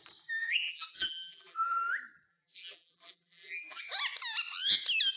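Indian ringneck parakeets calling: rising whistled calls in the first two seconds, then a longer run of quick, wavering whistles and squawks in the second half.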